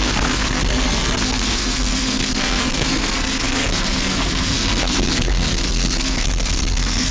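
Racing kart's single-cylinder four-stroke engine (Briggs & Stratton Animal) running at steady high revs at racing speed, under heavy, even wind and road noise on the onboard microphone.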